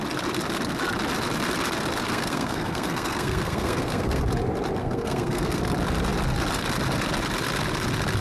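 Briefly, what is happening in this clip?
Jeep Wrangler JKU's V6 engine running steadily at low speed as it crawls up a rough dirt trail.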